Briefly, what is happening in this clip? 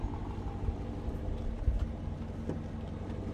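Dodge Challenger's engine idling with a steady low hum.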